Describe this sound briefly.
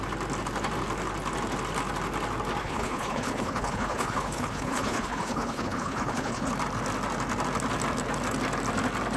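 Tractor engine running steadily under load, driving a tractor-mounted chain trencher whose digging chain chatters as it cuts through soil.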